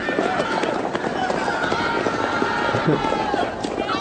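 A group of people shouting and yelling together as they run, a long held cry of many voices.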